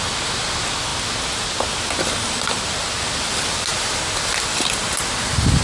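A capuchin monkey rummaging in a tub of sand with plastic toy shovels and stones: a scatter of small sharp clicks and taps. A louder low rumble comes in near the end.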